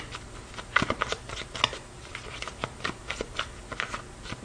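A deck of tarot cards being shuffled by hand: an irregular run of quick clicks and slaps as the cards fall against each other, several a second.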